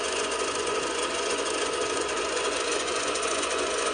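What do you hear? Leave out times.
Bench lathe running and turning a metal bar: a steady motor and gear whine mixed with the noise of the tool cutting.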